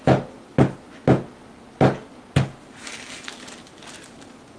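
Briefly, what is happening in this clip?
Rubber mallet striking wet poured acrylic paint on a canvas panel lying on a table.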